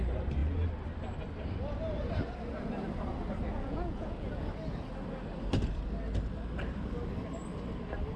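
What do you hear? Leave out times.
Busy street ambience: passersby talking and road traffic.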